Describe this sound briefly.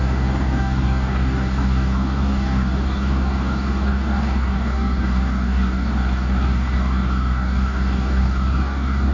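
Farm tractor engine running steadily at one unchanging speed, a constant low drone, while its front loader carries and lifts a hay bale.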